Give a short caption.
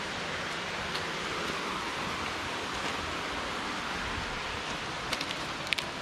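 Steady rushing noise of a waterfall and its stream.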